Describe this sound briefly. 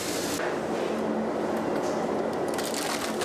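Factory production-line machinery and conveyors running, a steady noise with rattling clatter and a low hum.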